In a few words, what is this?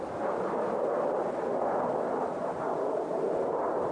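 jet engine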